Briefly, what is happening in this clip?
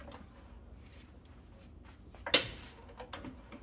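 Car jack being pumped to lift the car at the side jack point, a metallic clink with each stroke of the handle.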